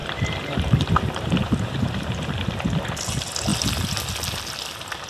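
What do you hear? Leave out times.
Small fish deep-frying in hot oil in an aluminium pan.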